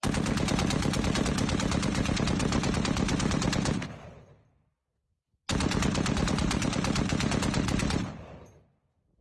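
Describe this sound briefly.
Canik M2 QCB .50 BMG heavy machine gun firing full-auto: two brief bursts.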